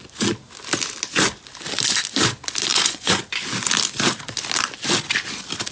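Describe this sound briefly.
Fingers pressing and poking soft slime, making a dense, irregular run of sharp little pops and crackles.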